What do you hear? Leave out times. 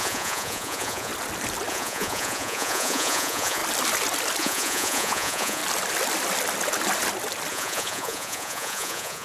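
Shallow river water rushing and trickling steadily.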